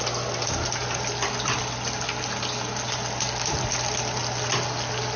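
Kitchen tap running steadily into a pot of freshly cut potatoes, with a few light clicks.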